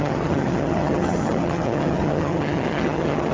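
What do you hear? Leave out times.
An R-68 subway car running at speed, heard from inside the front car: a loud, steady rumble of motors and wheels on the rails, with a few brief clanks along the way.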